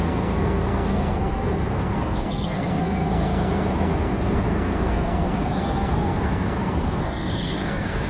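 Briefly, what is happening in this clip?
Rental go-kart's petrol engine, heard from the driver's seat, running hard.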